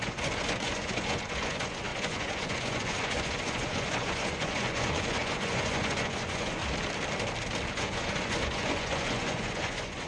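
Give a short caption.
Heavy rain and hail pelting the roof and windscreen of a moving lorry cab, heard from inside.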